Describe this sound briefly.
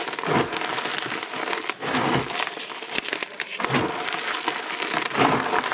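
Crunchy pink-dyed gym chalk crushed and crumbled in bare hands: a dense, continuous crackling crunch, with broken pieces pattering back onto the chalk pile. It comes in uneven squeezes, louder in a few stretches.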